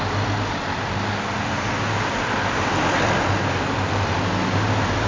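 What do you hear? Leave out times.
Road traffic as police vans and motorcycles drive past: engine hum and tyre noise.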